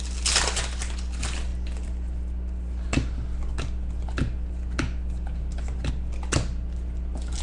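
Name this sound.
card pack wrapper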